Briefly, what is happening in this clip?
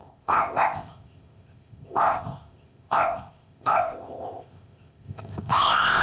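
Pets clashing, a dog among them.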